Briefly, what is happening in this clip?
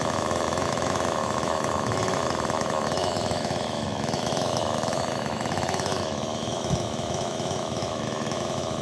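Husqvarna 390 XP two-stroke chainsaw running at a distance while bucking logs, its pitch shifting several times as it works.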